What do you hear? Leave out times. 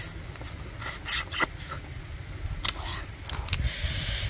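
Cooked shrimp being eaten and peeled by hand: scattered small crackles and clicks of shell breaking and chewing.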